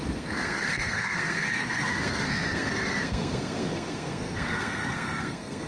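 Crows cawing: a run of repeated caws starting about half a second in and lasting a few seconds, then a shorter burst of calls near the end, over a steady low rush.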